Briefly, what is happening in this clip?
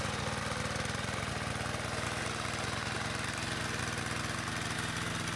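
Single-cylinder diesel engine of a two-wheel hand tractor running steadily under load while it tills wet paddy mud. The pitch shifts slightly a few times.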